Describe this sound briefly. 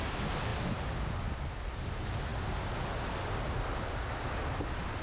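Ocean surf breaking and washing over a rocky shore, with wind rumbling and buffeting against the microphone.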